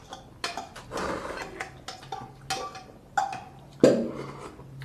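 A person eating curry noodles close to the microphone: chewing and slurping, with a few clicks of cutlery and bowl. About four seconds in come louder sips of curry broth drunk straight from a bowl.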